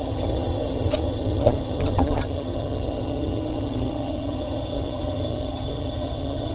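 Steady electrical hum made up of several fixed tones, with a single click about a second in and two brief faint squeaks around one and a half seconds in.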